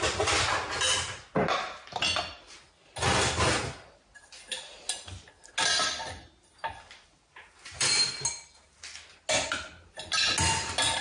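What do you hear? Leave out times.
Dishes being loaded into a dishwasher's wire upper rack: a run of irregularly spaced clatters and clinks as steel bowls, a steel pot and drinking glasses are set down against the rack and each other.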